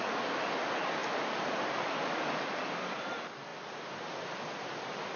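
Steady rush of flowing river water, dropping to a quieter level a little under three and a half seconds in.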